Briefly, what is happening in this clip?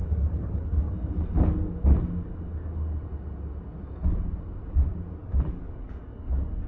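Hiroshima Electric Railway streetcar heard from inside while running on street track: a low rumble of the wheels with a steady motor hum, and sharp clacks as the wheels cross rail joints.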